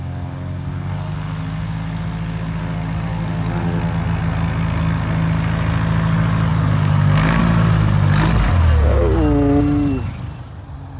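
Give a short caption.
Piston engine and propeller of a light single-engine bush plane on approach.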